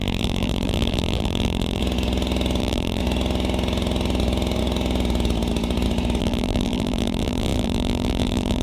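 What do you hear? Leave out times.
A few short bursts of noise.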